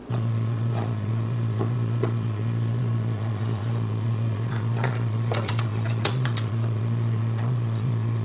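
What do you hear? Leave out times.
Light clicks and taps of hands fitting a metal bracket under a wooden tabletop.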